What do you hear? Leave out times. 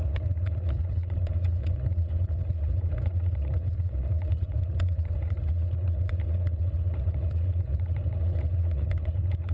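Steady low rumble of wind and road vibration on a bicycle-mounted GoPro in its waterproof housing, with scattered light clicks of raindrops striking the case.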